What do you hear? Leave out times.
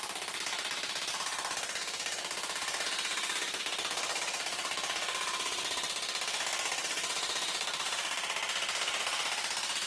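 Pneumatic air hammer with a round forming head hammering rapidly and continuously on a thin copper sheet over a sandbag, as the metal is flow-formed into domes.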